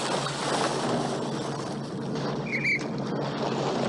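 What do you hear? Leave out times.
Drill sergeant's whistle over a loud rushing noise.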